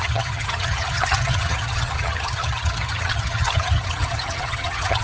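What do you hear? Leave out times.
Shallow mountain creek running over stones, a steady babbling hiss of flowing water.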